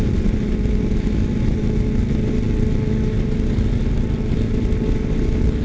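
Steady engine and exhaust drone of a cruiser motorcycle running alongside at freeway speed, heard over heavy wind noise on a motorcycle-mounted microphone and the riding bike's own engine.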